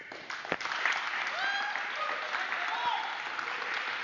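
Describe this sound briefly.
Longswords clashing in a few sharp strikes, each with a short ring, among shouts in a large hall.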